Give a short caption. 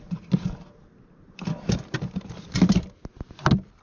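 Handling sounds from a cooler and truck cab: aluminium beer cans knocking and clinking together as they are pulled out of the cooler, among a string of thumps and clicks from the lid and things being moved about.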